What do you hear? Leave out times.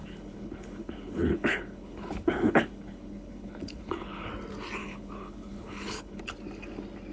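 A person chewing food with the mouth closed: soft, irregular chewing and mouth sounds.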